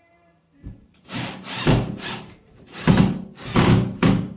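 Cordless impact driver driving a screw through a shower rail bracket into a tiled wall, in a brief blip then four bursts of whirring and hammering, the longest running over a second.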